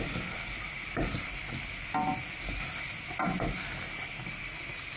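Sliced green peppers in a tomato-puree spice paste sizzling in a stainless steel pan while a wooden spoon stirs them, scraping against the pan four or five times.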